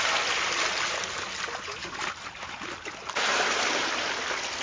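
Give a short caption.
Water running in a steady stream in two spells, each starting and stopping suddenly.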